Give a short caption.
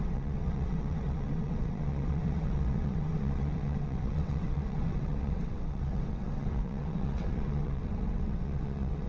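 Local train running along the line, heard from the front of the leading car: a steady rumble of wheels on rail with a low, steady hum from the train underneath it.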